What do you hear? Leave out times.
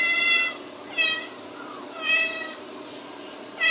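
A Ragdoll cat meowing repeatedly, about eight calls spread over the clip. The first two are long, drawn-out meows and the later ones are shorter, each sliding slightly down in pitch.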